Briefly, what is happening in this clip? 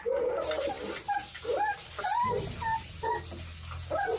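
Month-old Doberman puppies whimpering, many short rising-and-falling cries in quick succession.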